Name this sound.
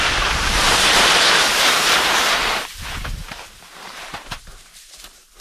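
wind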